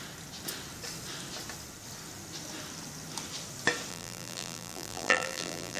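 Gulab jamun dough balls frying in hot oil in a nonstick pan: a faint, steady sizzle with scattered small pops. Two sharper clicks come about three and a half and five seconds in.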